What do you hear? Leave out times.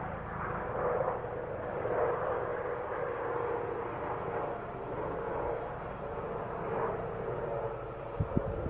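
A DB Class 442 Talent 2 electric multiple unit approaching from a distance.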